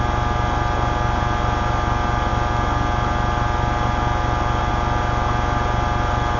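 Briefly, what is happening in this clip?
Steady electrical mains hum and buzz, unchanging throughout, with nothing else heard over it.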